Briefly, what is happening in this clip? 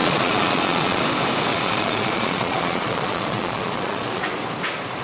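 Water jets spraying and splashing inside a running washer: a steady rushing hiss that slowly fades.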